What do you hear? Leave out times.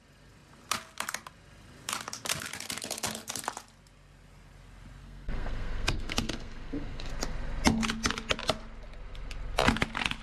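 Car tyre rolling slowly over plastic toys and crushing them: clusters of sharp cracking and snapping plastic, with quieter gaps between.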